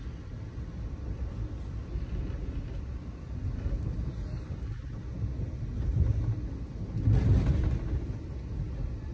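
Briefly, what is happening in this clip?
Steady low rumble of a moving passenger train heard from inside the coach.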